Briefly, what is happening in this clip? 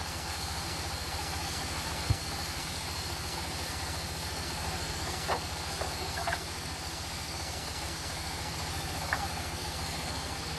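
Sawmill band saw running steadily and cutting through a mahogany log, over the constant low, pulsing drone of its drive engine. A few short knocks and clicks stand out now and then.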